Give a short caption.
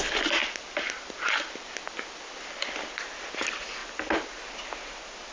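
Tabletop and handling noises while a toddler eats custard from a glass bowl with his hands: scattered sharp clicks and taps.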